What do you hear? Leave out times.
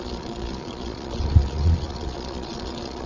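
Wind rumbling on the microphone.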